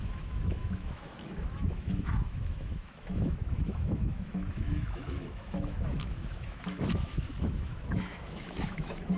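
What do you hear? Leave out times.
Wind rumbling on the microphone over small water sounds around a dragon boat sitting at rest, with a few light knocks of paddles or hull and faint voices in the background.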